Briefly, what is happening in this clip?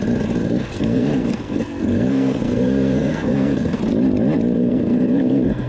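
KTM enduro dirt bike engine running and revving up and down, heard close up from the rider's position, with frequent short knocks and clatter as the bike bumps over rocks and roots.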